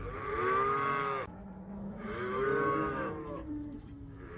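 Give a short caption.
Cattle mooing.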